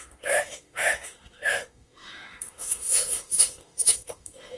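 A child chewing a mouthful of baked ziti and smacking his lips: a series of short, faint wet mouth sounds, coming closer together in the second half.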